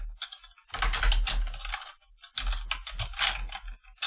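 Typing on a computer keyboard: quick runs of keystrokes in three or four bursts with short pauses between them.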